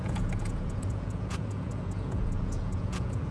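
Steady low background rumble, with a few faint ticks over it.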